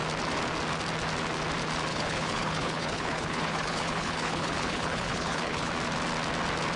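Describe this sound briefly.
Motorcycle cruising at steady highway speed: a constant rush of wind over the camera with an unchanging engine drone beneath it.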